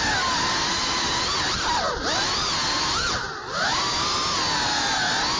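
Small FPV quadcopter's electric motors and propellers whining in flight, the pitch rising and falling with the throttle. The whine drops sharply twice, about two seconds in and again about three and a half seconds in, as the throttle is cut briefly.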